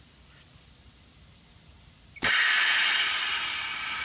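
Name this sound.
extractor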